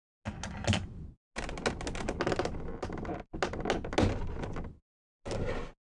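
Stiff clear plastic blister packaging being handled and pulled apart, crackling and clicking in an irregular run, with one sharp snap about four seconds in.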